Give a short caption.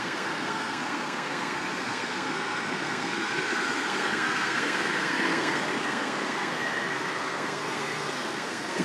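Steady outdoor background noise, an even hiss-like wash with no clear single source.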